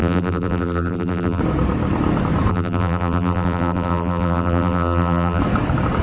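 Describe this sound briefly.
Road traffic: a steady rumble of motorcycle and car engines and tyres.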